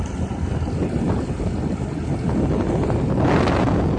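Wind rushing over a phone microphone on a moving motorcycle, above a steady low rumble of engine and road. The wind rush swells louder near the end.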